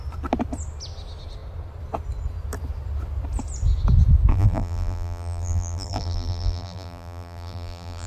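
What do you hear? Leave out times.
Small birds chirping and trilling in repeated short phrases over a steady low rumble, with a few sharp clicks and knocks from a hand-turned auger bit and ratchet boring into a dead wooden stump.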